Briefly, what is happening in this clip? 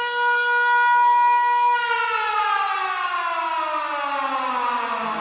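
A loud, siren-like wail holds one steady pitch.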